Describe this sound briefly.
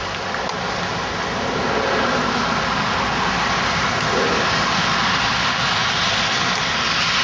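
Steady outdoor rushing noise, swelling and fading slowly.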